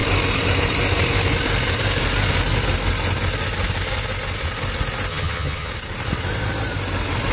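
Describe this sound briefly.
2003 Chevy Suburban's Vortec V8 idling steadily on a cold start, the condition in which the owner says it runs badly.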